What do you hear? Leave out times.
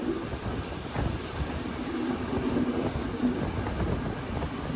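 Steam-hauled passenger train running, heard from an open coach window: the wheels clatter over the rails amid rushing air.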